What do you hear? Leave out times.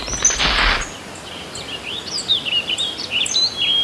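Birds chirping and singing, many short high calls.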